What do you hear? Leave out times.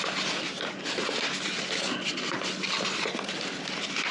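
Paper being folded and creased by hand into mountain and valley folds: irregular soft crinkles, rubs and small clicks.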